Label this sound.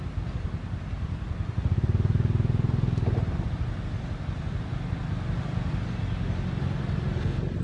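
vehicle engine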